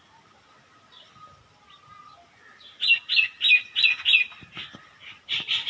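Bird calling: a run of about five short, falling chirps, then after a short gap a faster, evenly paced run of chirps starting about five and a half seconds in.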